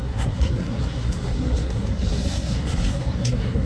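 Dry-erase marker writing on a whiteboard: a run of short, faint scratchy strokes over a low steady room hum.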